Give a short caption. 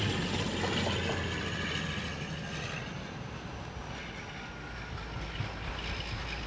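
Class 52 'Western' diesel-hydraulic locomotive, its twin Maybach V12 engines under power, approaching, passing close and drawing away.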